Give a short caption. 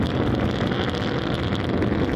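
Rocket launch roar. First a Long March 7A's engines are heard from a distance as it climbs.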